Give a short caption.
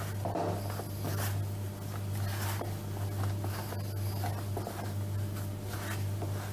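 Hands kneading soft cake dough on a counter: soft irregular rubbing and pressing sounds.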